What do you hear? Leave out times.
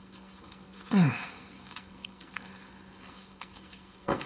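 Hand crimping pliers squeezed shut on a crimp terminal on a thermal fuse lead.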